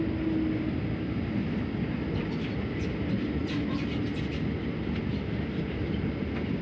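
Cabin noise of a Scomi two-car monorail train running along its elevated beam: a steady low rumble from the rubber-tyred train, with a faint low hum near the start and again about halfway through, and a few light clicks in the middle.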